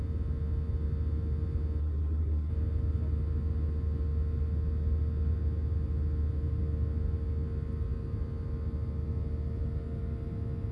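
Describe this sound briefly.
Jet airliner cabin noise in the climb after takeoff: a steady, loud low engine rumble with a constant hum and fainter steady tones over it, heard from inside the cabin.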